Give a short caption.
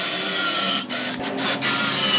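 Circular saw cutting through a wood slab.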